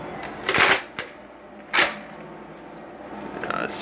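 Nerf Rival foam-ball blaster being worked: two loud mechanical clacks about a second apart, with a small click between them and a softer rustle near the end.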